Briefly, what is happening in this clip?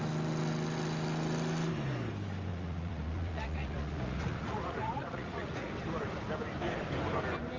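Farmall tractor engine running at full throttle under load as it drags a weight-transfer sled, a loud steady drone whose pitch slowly climbs.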